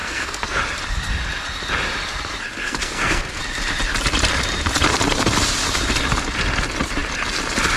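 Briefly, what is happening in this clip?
Edges carving and scraping on packed snow during a fast downhill run, with wind rushing over the microphone and the scraping swelling and easing from turn to turn.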